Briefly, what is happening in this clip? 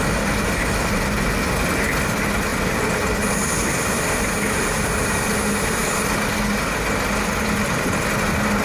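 Diesel-hauled freight train rolling along the track, a steady rumble of wagons and engine hum.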